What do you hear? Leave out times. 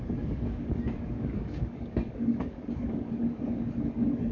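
LHB passenger coach wheels running over rail joints and points, heard from an open coach door.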